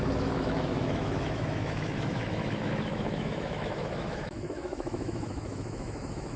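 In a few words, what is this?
helicopter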